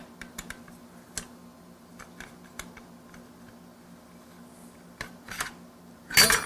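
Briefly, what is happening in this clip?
Steel barrel of the Pancor Jackhammer combat shotgun being rotated and slid out of its barrel jacket: scattered light metal clicks.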